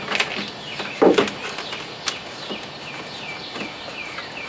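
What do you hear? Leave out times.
Scattered sharp clicks and knocks as a car's plastic air filter housing is unclipped and its lid lifted off to expose the pleated filter. Birds chirp faintly in the background.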